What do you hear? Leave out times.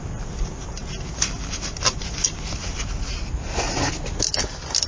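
Hand ratchet wrench clicking in quick runs of sharp metallic ticks while a starter motor's mounting bolts are worked loose, with light clinks of metal.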